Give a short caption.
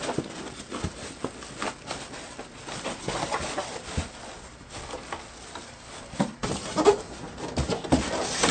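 Plastic wrapping crinkling and styrofoam packing squeaking and rubbing as a bagged sewing machine is pulled out of its foam tray, with irregular knocks and rustles throughout.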